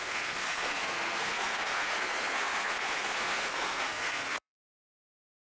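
An audience applauding steadily, then cut off abruptly about four and a half seconds in.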